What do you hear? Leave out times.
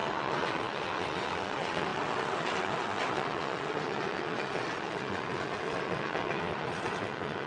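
Double-stack container cars of a CN freight train rolling steadily across a steel deck truss bridge: a continuous rumble of wheels on rail with scattered clicks.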